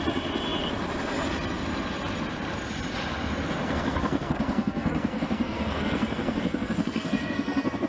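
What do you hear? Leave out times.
Boeing CH-47 Chinook tandem-rotor helicopter flying a display, its twin rotors beating with a loud, rapid, even blade slap.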